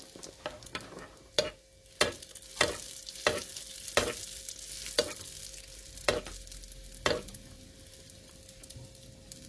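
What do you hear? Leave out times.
Sfenj dough sizzling as it deep-fries in hot oil in a frying pan.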